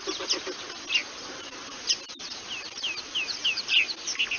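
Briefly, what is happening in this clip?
Wild birds calling together.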